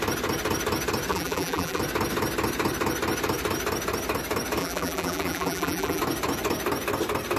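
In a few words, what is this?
tractor engine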